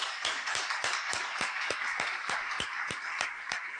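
Applause: one person's loud, evenly spaced hand claps right at the microphone, about three a second, over a steady wash of audience clapping.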